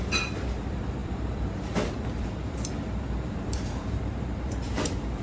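Heavy kitchen shears snipping through a cooked king crab's shell: about six sharp clicks and cracks, spaced roughly a second apart, over a steady low background rumble.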